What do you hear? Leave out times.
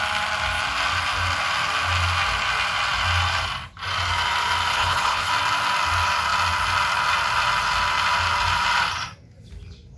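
Toy dump truck's small electric motor and plastic gears whirring as the dump bed tilts up, stopping and starting several times with short pauses.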